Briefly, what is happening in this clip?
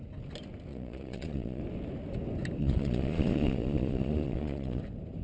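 Mountain bike descending a dirt trail at speed, heard from a helmet-mounted camera: a loud, continuous low rush of wind buffeting and tyre rumble that swells and fades. A few sharp rattles and clicks from the bike over bumps cut through it.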